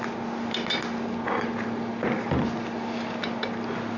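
Metal parts of an SMC filter-regulator-lubricator unit clicking and clinking as they are handled and taken apart, a few short light knocks scattered through.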